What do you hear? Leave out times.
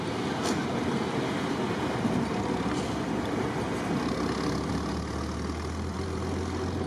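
Willys jeep driving on asphalt, heard from its open cab: a steady engine drone mixed with road noise.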